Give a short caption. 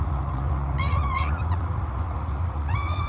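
Peregrine falcon chick begging while being fed.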